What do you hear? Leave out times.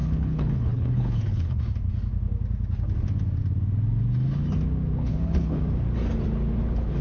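Polaris RZR side-by-side's twin-cylinder engine running on a trail.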